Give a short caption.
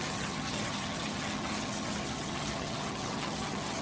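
Stone-crushing plant machinery running: a vibrating grizzly feeder shaking a load of broken stone, over a steady low hum from the plant's motors.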